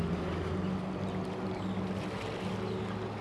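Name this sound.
engine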